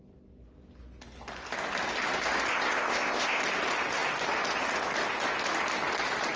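A brief hush, then audience applause breaks out about one and a half seconds in and carries on steadily.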